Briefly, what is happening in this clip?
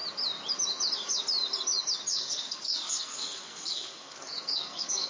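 Oriental white-eye singing.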